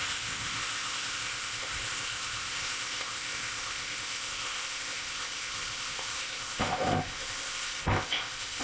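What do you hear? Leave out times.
Chopped mushrooms sizzling steadily in a frying pan over high heat as their released water cooks off.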